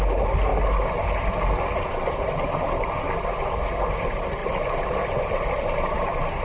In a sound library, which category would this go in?
Sound effects > Natural elements and explosions